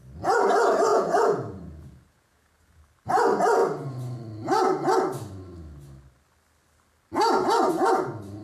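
Puppy barking in three bursts of quick, repeated barks with short pauses between them.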